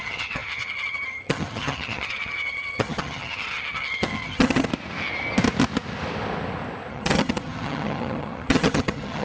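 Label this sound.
fireworks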